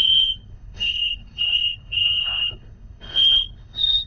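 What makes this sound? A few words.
whistling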